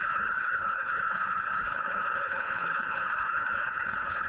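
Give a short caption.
BMW R1200GS boxer-twin motorcycle engine running on the move, heard from a camera mounted beside its pannier, with steady wind and road noise over it. The engine pitch slowly rises and falls as the revs change.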